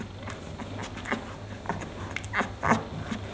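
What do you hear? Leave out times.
Newborn Leonberger puppies making short squeaks and whimpers, scattered irregularly.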